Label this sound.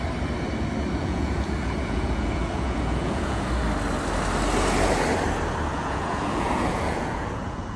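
train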